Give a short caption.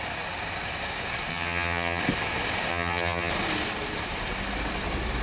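Diesel engines of a backhoe loader and trucks running steadily.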